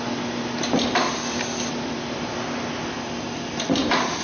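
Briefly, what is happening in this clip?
Eastman automatic labeling machine running through a labeling cycle.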